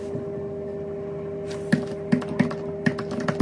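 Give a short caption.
Typing on a computer keyboard: a few scattered key clicks.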